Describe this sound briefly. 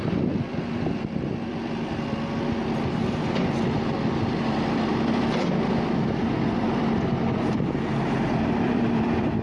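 Diesel engine of a 70-ton rotator wrecker running steadily with a constant low hum while its boom crane is in use.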